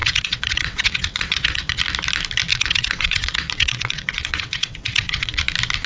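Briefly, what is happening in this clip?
Continuous fast typing on an aluminium XOX70 mechanical keyboard with plate foam and TX stabilisers.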